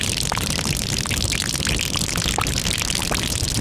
Soundscapes > Urban
Chorro de agua en poza
Water sound striking on a water surface.
field, Puchuncavi, water, recording, South, Chile, Valparaiso, America